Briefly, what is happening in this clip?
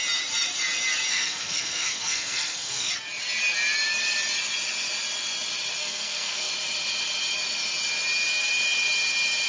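Steady metalworking machine noise, a scraping, hissing sound strongest in the high range, in several abrupt cuts.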